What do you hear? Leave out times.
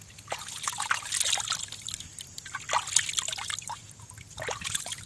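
Hands splashing and sloshing in shallow stream water in repeated short bursts with pauses between, with water dribbling from fingers and a few sharp splashes.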